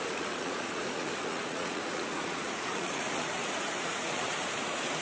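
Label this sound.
stream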